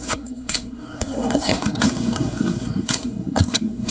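A stack of baseball trading cards being flipped through by hand, each card slid off the front and tucked behind the rest: a string of short papery clicks and slides, several a second at times.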